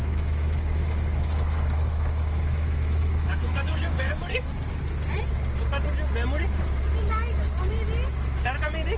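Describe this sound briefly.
Engine of a heavy road vehicle running with a loud, steady low drone, heard from inside the driver's cab.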